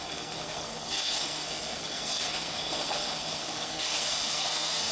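Hot vegetable oil in a frying pan sizzling as raw zander fish scraps are dropped in: a short sizzle as each of the first few pieces hits the oil, then a louder, steady sizzle from about four seconds in as more pieces fry.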